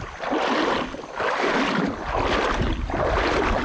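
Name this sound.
wading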